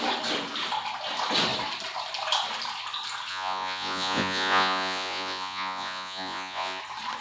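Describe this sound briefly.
Steady rush of running water, with a few sharp knocks.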